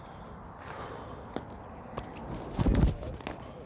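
A baseball pitch thrown off a dirt bullpen mound, heard on the pitcher's body-worn microphone: a few sharp clicks, then a loud low thud with rustling about three seconds in as he strides and throws.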